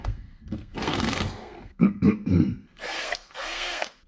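Cordless drill run free in about four short trigger bursts, the motor whining up to speed and winding down each time.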